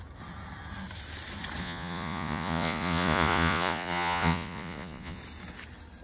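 Electric dirt bike riding past close by: its sound swells over a couple of seconds, peaks about three seconds in, then fades as it rides away. There is one sharp knock about four seconds in.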